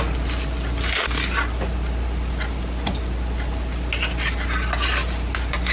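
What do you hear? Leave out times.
Wooden chopsticks stirring and clinking against a glass mixing bowl, working shredded zucchini, potato and shrimp into beaten egg.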